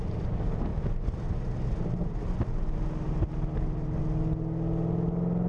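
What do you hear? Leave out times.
Chevrolet Corvette's V8 heard from inside the cabin under hard acceleration, rising in pitch in long sweeps with steady road and wind noise underneath.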